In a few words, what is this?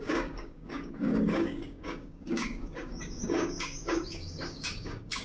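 chewing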